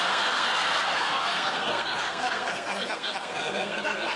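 Studio audience laughing, easing off a little about halfway.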